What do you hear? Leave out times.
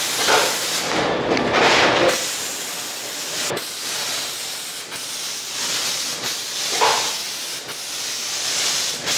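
Graco Merkur air-assisted airless spray gun hissing steadily as it sprays paint, run at 30 PSI pump air on a 45:1 ratio with 20 PSI atomizing air.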